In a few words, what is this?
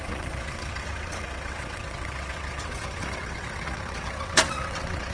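tractor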